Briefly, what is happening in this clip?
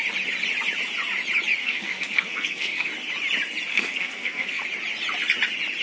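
A flock of 23-day-old broiler chickens peeping continuously, many short, high, falling calls overlapping into a steady chorus.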